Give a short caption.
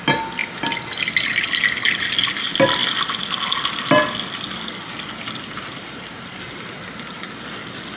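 Hot coffee jelly mixture poured in a stream from a saucepan into a glass container, splashing as the dish fills, with a few light clicks.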